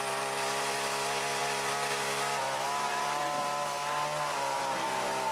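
Chainsaw running at a steady pitch.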